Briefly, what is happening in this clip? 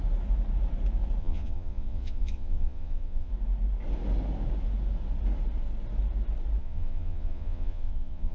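Steady low rumble of a car driving on a wet road, heard from inside the cabin.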